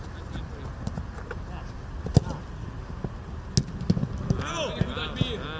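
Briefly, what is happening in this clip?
Footballs being kicked.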